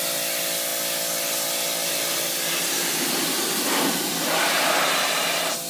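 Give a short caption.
Pressure washer spraying: a loud, steady hiss of the high-pressure water jet over a steady hum.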